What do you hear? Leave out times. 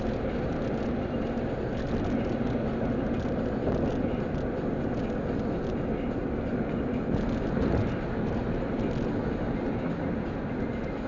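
Steady road and engine noise heard inside a moving car's cabin at cruising speed, with a few brief knocks or rattles.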